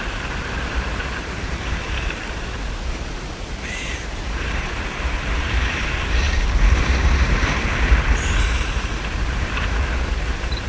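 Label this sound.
wind noise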